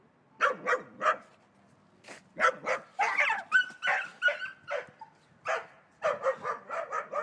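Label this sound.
dog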